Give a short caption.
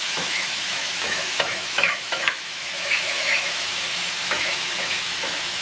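Chopped onion sizzling in hot oil in a frying pan.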